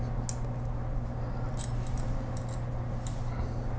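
A few faint, scattered metal clicks as the bracket of a stainless steel and brass shower slide bar is worked by hand onto its brass wall mount.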